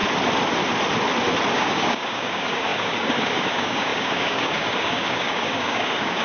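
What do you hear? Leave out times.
Loud, steady rush of fast-flowing river water.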